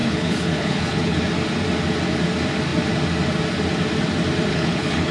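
Large pot of crawfish boil liquid at a full boil on the stove: a steady, even noise with a low hum.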